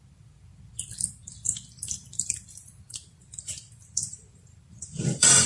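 Broth trickling and dripping from a ladle onto a mound of couscous in a run of small splashes. Near the end, one loud ringing clank, like the metal ladle knocking against the stainless-steel pot.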